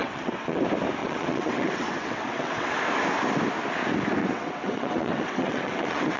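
Jet engines of a Boeing 767-300 airliner rolling out on the runway just after touchdown: a steady rushing noise, mixed with wind buffeting the microphone.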